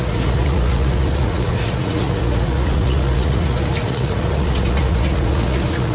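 Steady low mechanical or electrical hum, with faint scattered clicks and ticks over it.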